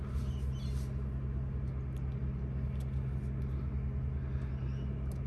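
A steady low mechanical hum, with a few faint, light clicks over it.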